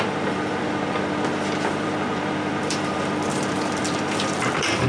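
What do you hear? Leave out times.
Short clatters and knocks of a wire skimmer and utensils against a stainless-steel sink, with brief splashes as hot water is poured over a block of deep-fried tofu, over a steady background hum.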